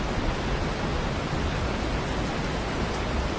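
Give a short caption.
Heavy rain pouring steadily, a dense even hiss with a low rumble beneath it.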